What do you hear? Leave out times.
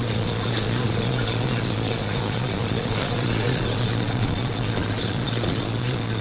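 A steady low hum with a constant trickle of running water.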